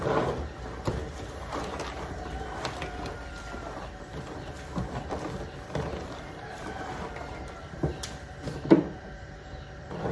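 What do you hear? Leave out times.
A blue plastic silage drum being scrubbed clean by hand: irregular rubbing and scraping on the plastic, with a few sharp knocks.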